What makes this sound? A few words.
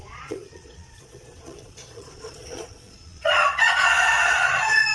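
rooster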